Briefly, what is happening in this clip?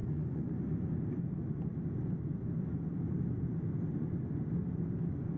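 Steady cabin noise of a Boeing 787 airliner in cruise, a dense low rumble heard from a window seat.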